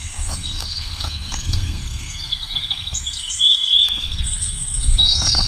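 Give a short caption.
Small birds chirping and trilling continuously, with a few short scraping ticks from a knife shaving curls off a wooden stick.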